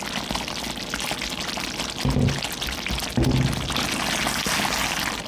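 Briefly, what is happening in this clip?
Thick creamy korma gravy with chicken drumsticks simmering and bubbling in a nonstick pan.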